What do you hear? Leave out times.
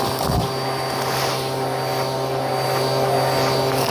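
Vacuum cleaner running with its hose nozzle in a pile of dust, lint and small hard debris, a steady motor hum.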